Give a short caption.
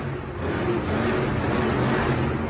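Monster truck engine revving hard as the truck accelerates across the arena floor.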